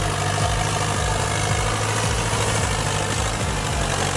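Forestry tractor's diesel engine running steadily as it pulls a loaded log trailer through deep mud.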